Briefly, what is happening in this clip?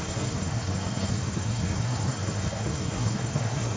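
Steady background drone: an even noise, heaviest low down, with a constant thin high-pitched whine over it.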